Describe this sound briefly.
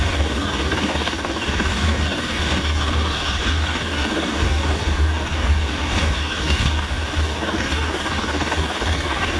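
Helicopter holding a hover close overhead for a SPIES rope extraction: loud, steady rotor and engine noise with a heavy low throb.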